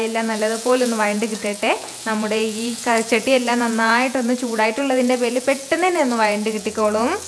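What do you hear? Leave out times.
Tomatoes, curry leaves and shallots sizzling in oil in a clay pot as a spatula stirs them.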